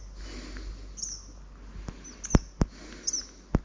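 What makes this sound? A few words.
bird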